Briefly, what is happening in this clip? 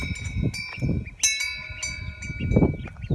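Ducklings peeping in a shallow tub of water, high clear notes repeated throughout.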